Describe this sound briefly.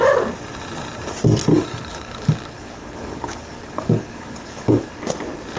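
A Norwegian Forest Cat's paws thudding on a wooden floor as it rears up and swipes at a silver-grass teaser wand, about seven separate thuds with faint rustling of the grass toy.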